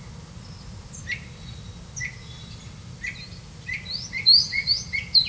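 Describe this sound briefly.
Black bulbul nestlings begging: a long series of short, high chirps.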